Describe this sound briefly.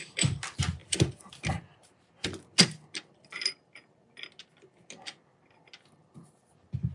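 Scattered clicks and knocks of tools and parts being handled.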